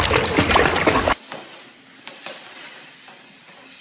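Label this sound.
dog swimming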